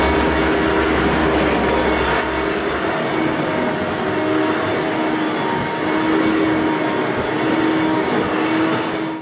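Shop vacuum running: a steady rushing noise with a faint motor whine. A low rumble drops away about three seconds in, and the sound cuts off suddenly just before the end.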